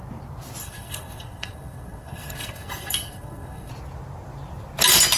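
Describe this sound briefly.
Small metal clicks and clinks of hand tools and engine parts being handled.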